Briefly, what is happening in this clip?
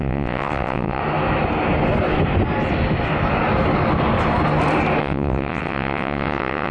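Fokker 50 turboprop airliner's two engines running, a steady propeller drone with an engine hum as the aircraft rolls and taxis.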